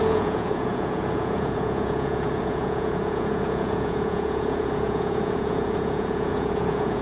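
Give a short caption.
Light aircraft's piston engine and propeller droning steadily, heard inside the cabin.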